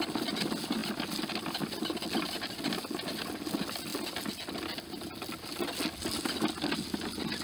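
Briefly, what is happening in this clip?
Small wagon pulled by a harnessed dog, rolling and rattling over dry leaves and grass, with a steady crunching crackle and a low rumble under it.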